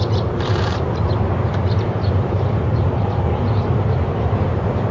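Embraer E190-E2 airliner's Pratt & Whitney PW1900G geared turbofan engines as a steady low rumble as it flares to land. Small birds chirp over it in short high calls, mostly in the first second or so.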